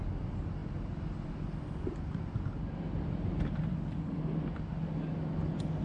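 Engine running steadily with a low, even hum, with a few faint clicks about three and a half and five and a half seconds in.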